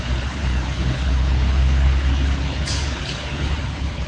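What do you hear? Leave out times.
Rainy-weather ambience.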